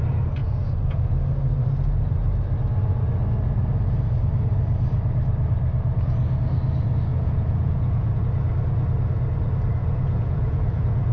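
Peterbilt semi truck's diesel engine running steadily as the truck creeps along at low speed, a deep even drone heard from inside the cab.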